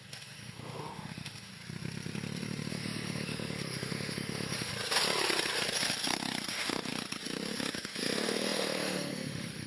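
Small motorcycle engine revving hard under load as it climbs a hill, its pitch rising about halfway through and again near the end, with rattling and scraping noise over it.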